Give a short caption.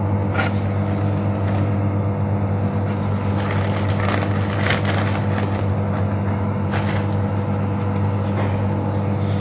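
Plastic bag and disposable plastic gloves rustling and crinkling in short, scattered bursts as parsley is pulled out and handled, over a steady low hum.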